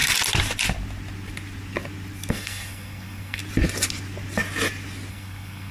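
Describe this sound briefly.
Baking parchment crinkling and rustling, with scattered small clicks and scrapes of a bowl being handled as cake batter is poured into a lined tin.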